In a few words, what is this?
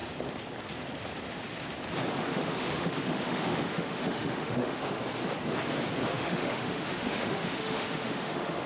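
wind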